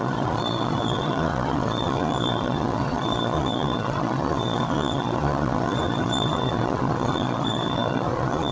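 A steady low rumbling drone with faint high-pitched squeaks recurring roughly once or twice a second, like machinery in motion.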